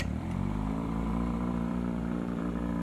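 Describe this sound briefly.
A 1972 Mercury Thunderbolt 500, a 50 hp four-cylinder two-stroke outboard, running steadily after repairs to its ignition (new switch box and coil). It is run on a garden hose for cooling water.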